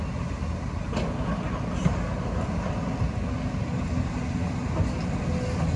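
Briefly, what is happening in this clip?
Diesel engines of two Doosan crawler excavators running steadily under load as they dig and swing gravel, with the occasional knock of bucket and stone.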